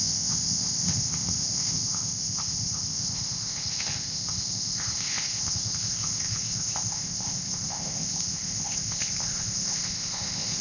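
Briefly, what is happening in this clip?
Steady high-pitched insect chorus drone, over a low steady rumble, with scattered short crisp clicks now and then.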